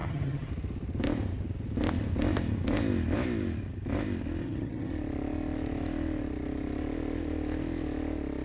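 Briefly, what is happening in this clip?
Enduro dirt bike engine running.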